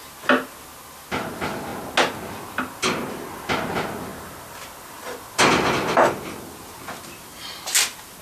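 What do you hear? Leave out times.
Workshop handling sounds on a wooden workbench: a string of sharp knocks and clicks as a metal speed square and wooden pieces are set down and shifted.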